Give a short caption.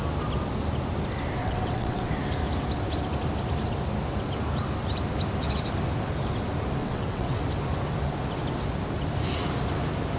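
Scattered short, high chirps of small birds over a steady low background rumble.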